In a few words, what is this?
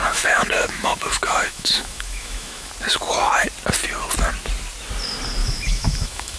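whispering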